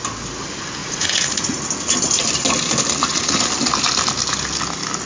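Cooked sponge gourd soup being poured from a metal pot into a bowl: liquid splashing with vegetable pieces plopping in and small knocks of the pot, starting about half a second in and loudest near the middle.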